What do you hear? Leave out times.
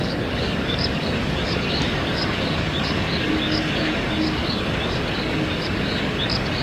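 Outdoor ambience.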